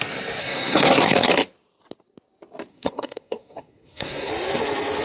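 Cordless impact driver running a bolt into the plastic air filter housing. It speeds up and then hammers loudly for about half a second as the bolt tightens, and cuts off. After a pause with a few light clicks, it runs again more steadily for about a second near the end.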